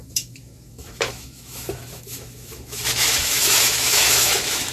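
Cardboard box being opened: a few sharp knocks of the cardboard flaps in the first two seconds, the loudest a little over a second in, then from about three seconds in a steady rustle of packing paper being pulled out of the box.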